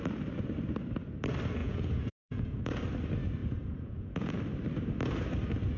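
Aerial fireworks shells bursting: sharp bangs about every half second to second over a continuous low rumble of further bursts. The sound cuts out completely for a moment a little past one and a half seconds in.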